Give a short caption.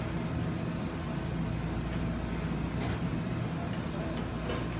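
Metal spatulas tapping and scraping on the steel cold plate of a rolled-ice-cream freezer.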